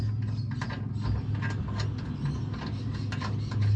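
Small metallic clicks and rattles as the stainless drum anchor winch is handled and fitted back onto its deck mount, over a steady low hum.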